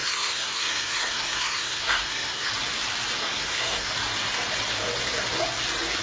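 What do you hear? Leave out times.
Water running steadily from a bidet tap into the ceramic basin, splashing as it falls.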